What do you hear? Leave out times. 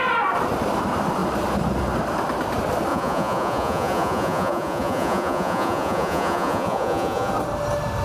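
Passenger train passing at speed.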